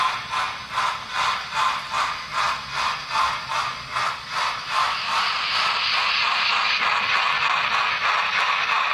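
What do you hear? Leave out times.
Model steam locomotive running sound.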